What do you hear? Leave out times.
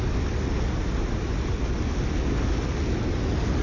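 Creek water spilling over a low dam and churning in the white water at its foot: a steady, loud, deep rushing with no let-up.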